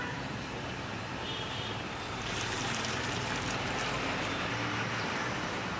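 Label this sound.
vehicle horn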